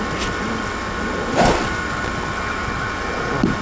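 Steady camcorder tape hiss with a faint constant hum, broken by two brief clicks: a soft one about one and a half seconds in and a sharper one near the end.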